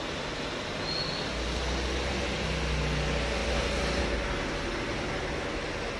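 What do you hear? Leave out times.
Steady background hiss of room noise.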